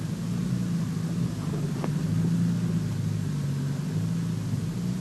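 Land Rover engine running at low revs, heard from inside the cab while driving off-road: a steady low drone, with a single sharp click about one and a half seconds in.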